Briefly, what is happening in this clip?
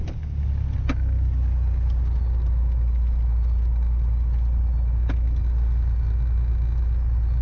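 Single-engine light aircraft's piston engine heard from inside the cabin, running steadily at low power.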